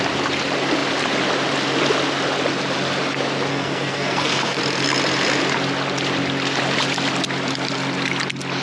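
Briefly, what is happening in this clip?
Shallow river water rushing over a gravel bed.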